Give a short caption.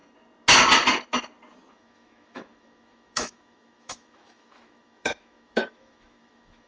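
Kitchen utensils and cookware clattering.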